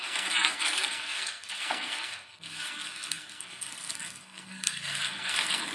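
Crispy deep-fried noodles, coated in corn flour, crackling and snapping as hands crush and break them up on a plate, in uneven bouts with brief pauses.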